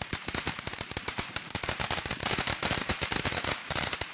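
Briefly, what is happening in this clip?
Ground fountain firework spraying sparks with a dense, continuous crackle throughout.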